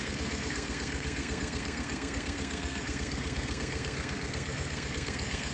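Vehicle engine idling steadily with an even, rapid low pulse.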